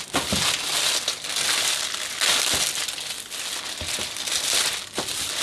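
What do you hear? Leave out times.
Thin plastic produce bags rustling and crinkling continuously as vegetables are put into them by hand, with occasional sharp clicks.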